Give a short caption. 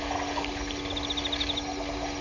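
Night ambience at a waterhole.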